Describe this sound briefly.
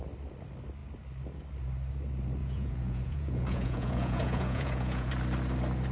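Heavy diesel earthmoving machine's engine working hard under load while soil crunches and clatters.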